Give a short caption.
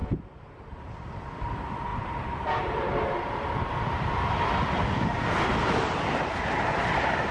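Passenger train passing close by.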